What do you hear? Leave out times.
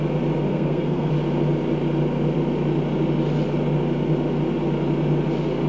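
Hydrofacial machine's vacuum pump running with a steady, even hum while the suction wand is worked over the skin.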